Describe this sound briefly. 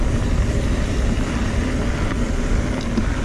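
2017 Kona Honzo hardtail mountain bike ridden over loose gravel singletrack, heard from a chest-mounted camera: tyres crunching over the rock, many small clicks and rattles from the bike, and a steady rumble of wind on the microphone.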